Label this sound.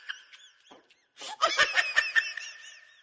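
laughter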